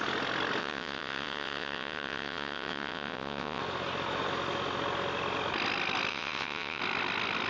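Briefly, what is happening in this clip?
Diesel engine of a river cargo barge running steadily under a continuous hiss.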